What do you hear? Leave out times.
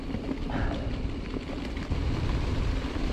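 Mountain bike rolling fast over a dry, leaf-covered dirt trail: steady tyre and leaf noise with the bike rattling, and wind buffeting the action camera's microphone.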